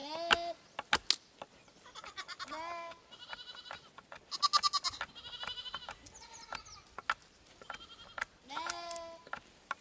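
A flock of sheep bleating over and over, some calls low and some high-pitched, from several animals. Sharp wooden knocks come in between as firewood is split and pried apart.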